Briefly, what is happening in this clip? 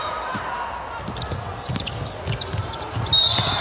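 Live basketball game sound in an arena: the ball bouncing on the hardwood court amid voices and crowd noise.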